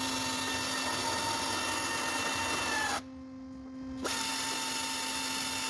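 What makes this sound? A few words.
power tool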